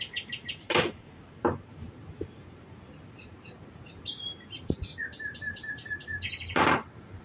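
A small bird chirping in quick runs of repeated high notes, about six a second, once at the start and again from about four seconds in. Two loud, very short sharp noises stand out, one about a second in and one near the end.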